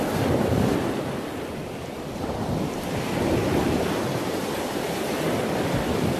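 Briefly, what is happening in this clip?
Ocean surf breaking and washing up a sandy beach, a steady rush that swells and ebbs as the waves come in.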